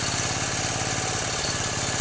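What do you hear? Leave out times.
6.5 hp single-cylinder diesel engine of a walk-behind power tiller idling steadily.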